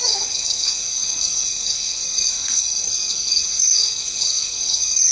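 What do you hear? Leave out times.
Crickets chirping in a steady, quiet night chorus.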